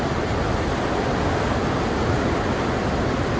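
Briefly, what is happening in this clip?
Heavy thunderstorm rain pouring down steadily, mixed with some small hail up to about 1 cm.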